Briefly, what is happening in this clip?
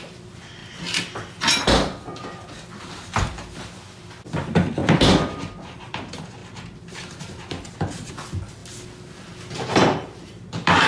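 Laminate flooring planks being handled and fitted together: irregular knocks and taps, with a few short scrapes as boards slide into place.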